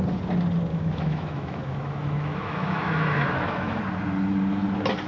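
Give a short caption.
Diesel engine of a city service bus running as the bus drives along, heard from inside the bus, its note dipping and rising with the throttle.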